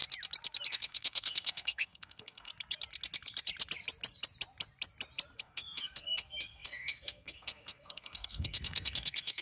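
Fischer's lovebird giving its long 'ngekek' chatter: a rapid string of high, sharp chips, about nine or ten a second, with a short break about one and a half seconds in and a denser, faster run near the end.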